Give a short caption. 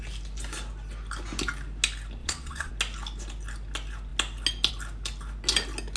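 Close-up eating sounds of beef bone marrow: wet sucking and chewing.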